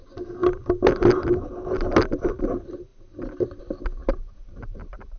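Irregular knocks, clicks and scraping of tools and objects being handled on a workbench.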